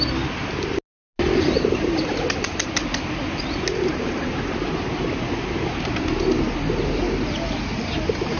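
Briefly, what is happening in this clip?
Feral pigeons cooing, a low wavering burble.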